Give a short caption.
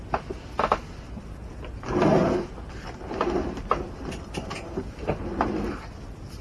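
Scattered clicks and knocks of plastic and metal RC truck parts being handled on a wooden workbench during disassembly.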